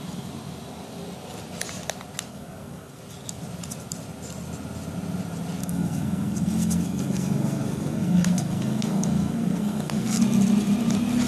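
Small orange plastic parts of a Kinder Joy Tom and Jerry toy and a card cutout handled and pressed together: a few light plastic clicks, a cluster about one and a half seconds in and more later, over scratchy rubbing that grows louder in the second half.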